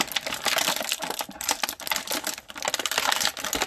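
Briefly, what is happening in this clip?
Thin clear plastic bag crinkling and crackling continuously as hands pull an action figure out of it.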